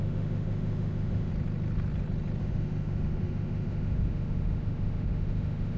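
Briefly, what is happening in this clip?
Vehicle engine idling with a steady low hum.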